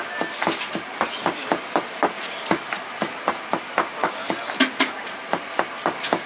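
Cleaver chopping meat and vegetables on a cutting board: rapid, even knocks at about four strokes a second.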